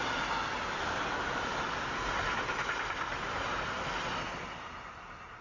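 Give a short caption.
Freight train of lorry semi-trailers on pocket wagons rolling past on the rails, a steady loud rumble.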